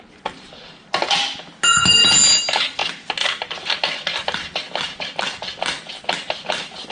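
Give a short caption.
Hand ratchet clicking in quick runs as it unscrews a threaded bushing press tool from a just-installed poly trailing arm bushing.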